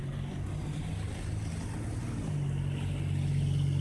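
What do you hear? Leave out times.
Street traffic: the running of passing cars and heavier vehicles over steady road noise.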